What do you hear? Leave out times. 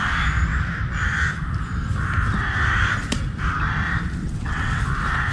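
Crows cawing over and over, harsh calls following one another in quick succession.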